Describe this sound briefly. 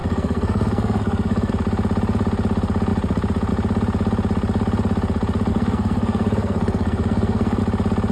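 2023 Kawasaki KX450X's single-cylinder four-stroke engine fires up and settles into a steady idle.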